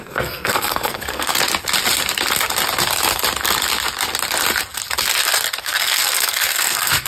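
Clear plastic bags of diamond painting drills crinkling as they are handled, an irregular crackle that goes on throughout.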